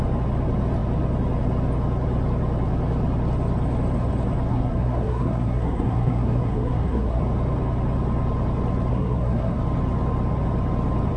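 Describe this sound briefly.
Semi truck driving at a steady speed: a constant low engine drone under road noise.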